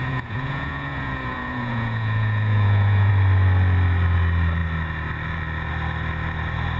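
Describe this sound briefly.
A KTM Super Duke's V-twin engine at racing speed, heard from the bike itself.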